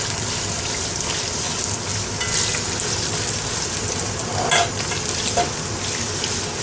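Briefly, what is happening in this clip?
Carrots frying in oil in a kazan: a steady sizzle with a few clicks and scrapes of stirring.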